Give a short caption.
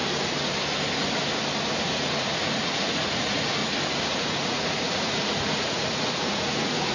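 Hot-spring water pouring steadily down a rocky cascade into a pool: a constant rushing.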